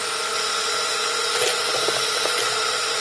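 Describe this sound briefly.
A small electric motor runs at a steady speed with a constant whine.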